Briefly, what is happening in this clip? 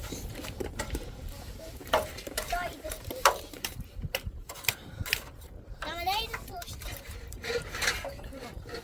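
Metal spatula scraping and tapping in a blackened metal pan of embers as flatbread is turned and pressed, a string of short clicks and scrapes over a low steady rumble.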